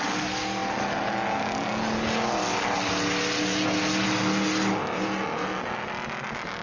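Off-road 4x4 race buggy's engine running at steady revs as it races across the dirt course. Louder until about four and a half seconds in, then it drops away as the buggy moves off.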